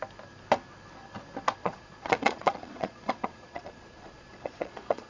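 Plastic side cover of a Bernina 910 sewing machine being fitted and pressed into place by hand: irregular plastic clicks and light knocks against the machine housing, busiest about halfway through.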